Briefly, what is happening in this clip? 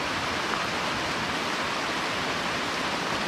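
Small waterfall splashing down a rocky bank: a steady rush of falling water.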